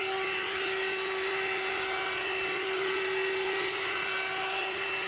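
Hot air brush (one-step hair dryer and styler) running steadily: a motor whine holding one pitch over the rush of blown air.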